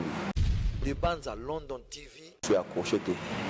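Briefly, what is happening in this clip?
A man talking.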